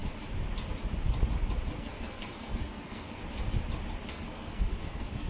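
Low, uneven rumbling background noise, with faint short scratches of a felt-tip marker writing on a whiteboard.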